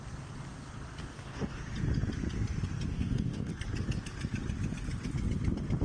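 Street traffic: a motor vehicle's engine running close by, louder from about two seconds in, with a fast regular ticking over the rumble.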